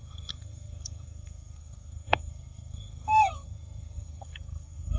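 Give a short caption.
A few short animal calls that bend in pitch.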